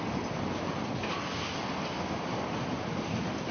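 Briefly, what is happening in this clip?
Liebherr 954 hydraulic excavator running under load while its demolition grab rips apart a steel roof structure: continuous clanking, scraping and screeching of torn metal, with repeated crashes of falling debris.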